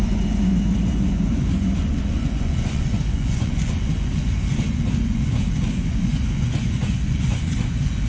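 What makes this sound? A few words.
freight train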